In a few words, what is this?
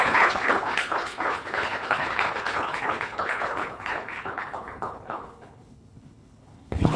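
applause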